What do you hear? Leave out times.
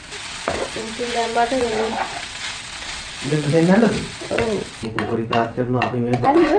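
Food sizzling as it fries in hot coconut oil while it is stirred in the pot.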